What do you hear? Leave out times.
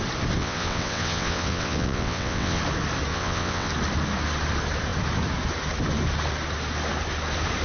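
Whitewater rushing around a kayak running river rapids, with wind rumbling on the microphone.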